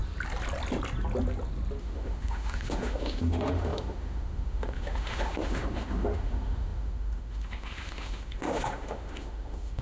H2Orchester des Mobilen Musik Museums - Instrument Plumps und Plopp Stäbe - temporärer Standort - VW Autostadt
weitere Informationen unter